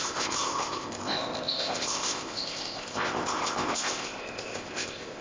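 Épée fencers' footwork on the piste: shoes tapping in quick, irregular steps, with brief rubber-sole squeaks.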